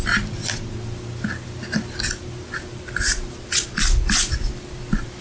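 Paper stickers being handled and slid across a planner page: faint scattered rustles and light taps, with a few louder paper rustles past the middle.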